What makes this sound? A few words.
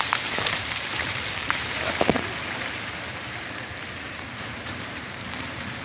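running water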